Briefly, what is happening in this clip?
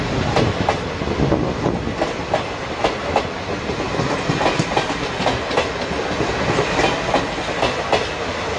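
Indian Railways passenger coaches rolling past, their wheels clicking steadily over the rail joints.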